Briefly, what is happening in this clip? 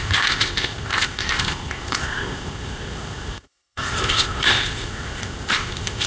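Hard white ABS plastic parts of a Xiaomi Mijia automatic foam soap dispenser being handled and fitted together.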